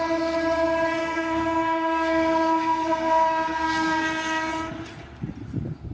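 Horn of an Indian Railways OHE (overhead equipment) maintenance van sounding one long, steady, loud blast that cuts off about five seconds in. A few low thumps follow.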